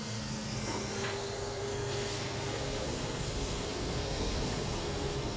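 The Big Wind's twin MiG-21 turbojet engines running at full throttle: a steady, loud rushing noise, with a constant whine that sets in about a second in.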